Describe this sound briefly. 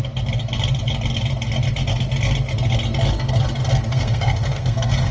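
Saleen Mustang's 5.0 V8, rebuilt with a B303 cam and 1.7 roller rockers, idling steadily.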